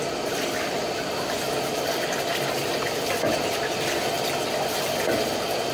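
Water running from a washbasin tap into a clay bowl as it is filled, a steady splashing hiss, with two sharp knocks about three and a half and five seconds in.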